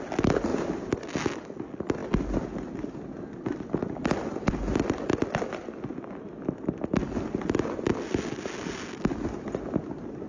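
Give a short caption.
Fireworks display: aerial shells bursting in irregular bangs, sometimes in quick strings, with longer crackling hisses after some bursts.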